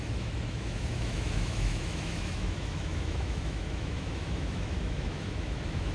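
Steady cabin noise of a car driving on a rain-soaked road: a low rumble of engine and tyres under a hiss of water spray and rain. The hiss swells briefly about one and a half seconds in.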